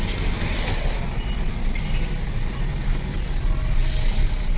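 Mercedes-Benz Vito van on the move, heard from inside the cab: a steady low engine drone and road rumble.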